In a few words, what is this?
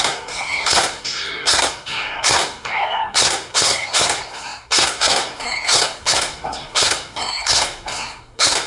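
airsoft rifle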